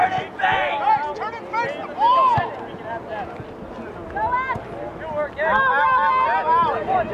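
Shouts and calls from players and spectators at an outdoor soccer game, several voices overlapping with background chatter, busiest near the end.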